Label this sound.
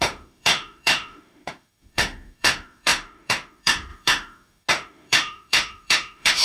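hammer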